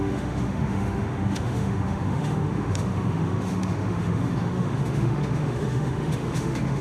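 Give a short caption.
Steady low rumble of road traffic.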